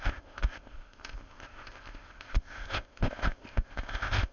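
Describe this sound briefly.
Mud and water sloshing and splashing right against a GoPro's waterproof housing, with many sharp knocks and scrapes on the case as the wearer moves through the mud.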